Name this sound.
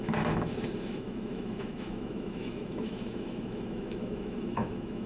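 frying pan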